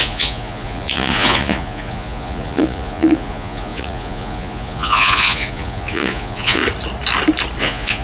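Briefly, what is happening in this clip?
Close-miked biting and chewing of crunchy battered onion rings, with scattered crisp crunches and mouth sounds.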